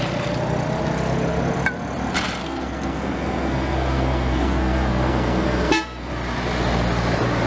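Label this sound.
traffic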